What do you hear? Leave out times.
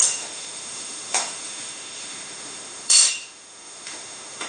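A steel spoon scraping and knocking against a metal kadai as grated paneer bhurji is stirred and fried in oil, over a faint steady sizzle.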